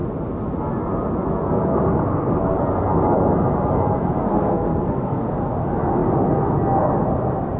Gavà Mar
Airplanes rising over the sea waves on a nice windy day
Gavà, Spain